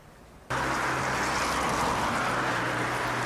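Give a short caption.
Loud, steady noise of road traffic, with a low engine hum, as a car passes close by.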